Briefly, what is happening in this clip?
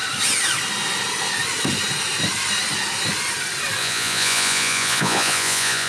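A cordless drill spinning a brush that scrubs car carpet, with a few knocks.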